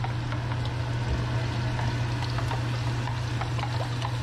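Stock poured into a hot pot of chile puree and onion, sizzling and bubbling: a steady hiss dotted with many small pops. A steady low hum runs underneath.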